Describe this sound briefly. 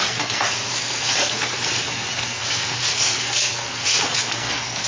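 Pork, carrots and green beans sizzling in a hot metal wok as they are stir-fried, with a spatula scraping and clicking against the wok again and again, over a steady low hum.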